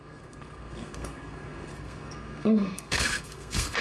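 A person chewing a mouthful of cheese pizza, close to the microphone: quiet at first, then a short hum about two and a half seconds in, followed by a few sharp, loud mouth smacks near the end.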